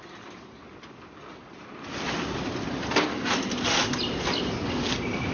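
Plastic wrapping crinkling and rustling as it is handled, starting about two seconds in after a quiet opening.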